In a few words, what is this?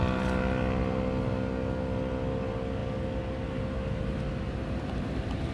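motorcycle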